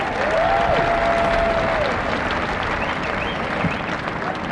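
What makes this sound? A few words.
applause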